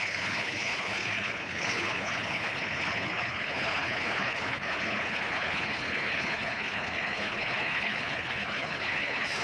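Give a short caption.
Crawler combine harvester driving past, its engine and machinery running with a steady, loud mechanical noise.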